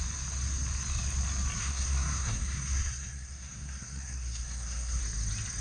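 Outdoor ambience: a steady high-pitched insect trill over a low rumble, with a single faint chirp about one and a half seconds in.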